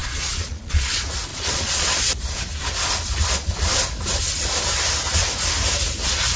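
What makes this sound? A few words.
rubbing cloth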